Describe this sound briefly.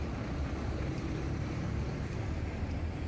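Road traffic: buses and cars running along a road, a steady engine rumble and tyre noise.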